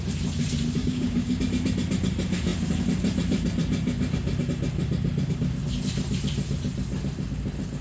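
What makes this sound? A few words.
engine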